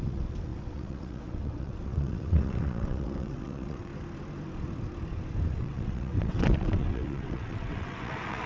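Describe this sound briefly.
Wind rumbling on the microphone of a moving bicycle camera.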